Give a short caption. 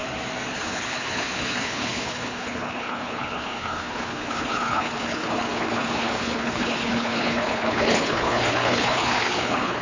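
Mercedes Sprinter ambulance van driving up the street.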